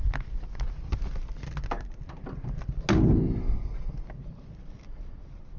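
Wind buffeting the microphone as a low rumble, with scattered light clicks and one sharp knock about two and a half seconds in that rings briefly.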